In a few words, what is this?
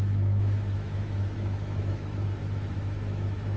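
washing machine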